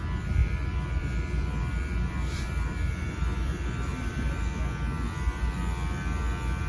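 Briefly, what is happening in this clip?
Electric dog grooming clippers running steadily while shaving a schnauzer puppy's coat short.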